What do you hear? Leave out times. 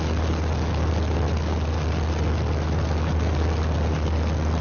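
Steady engine drone with a strong low hum, heard from aboard the craft carrying the camera.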